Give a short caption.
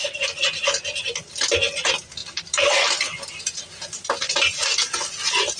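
Metal spatula scraping and tapping against a black wok while eggs fry in hot oil, with a steady sizzle underneath. The strokes come irregularly.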